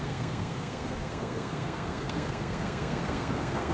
朗島村, Ponso no Tao - On the coast
On the coast, Sound of the waves
Zoom H6+Rode NT4
Lanyu Township, Taitung County, Taiwan, 29 October 2014